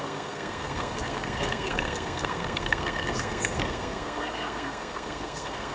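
Car driving slowly and picking up speed, engine and tyre noise heard from inside the cabin, with a run of light clicks in the middle.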